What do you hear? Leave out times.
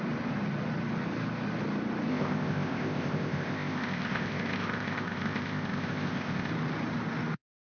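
AgustaWestland AW169 twin-turbine helicopter hovering low, its rotor and turbines running loud and steady.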